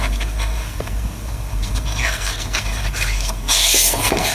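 A large glossy picture-book page being turned: one short paper swish about four seconds in, with a softer rustle of paper a couple of seconds before it.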